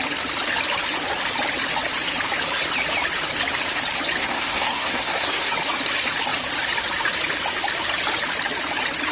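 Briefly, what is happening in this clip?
Small waterfall trickling and splashing steadily into a pool, a faint, even rush of falling water.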